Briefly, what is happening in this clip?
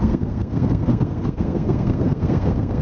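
Heavy wind buffeting on a motorcycle rider's GoPro microphone at highway speed, a loud fluttering rush over the drone of the Honda CBR500's engine.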